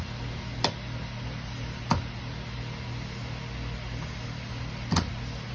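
A few faint, sharp metallic clicks from a lock pick and tension wrench working inside a Mul-T-Lock Junior lock, four in all and irregularly spaced, over a steady low hum.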